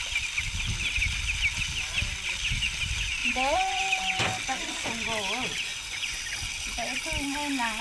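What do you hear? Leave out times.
Chickens clucking over a dense, steady high chirping.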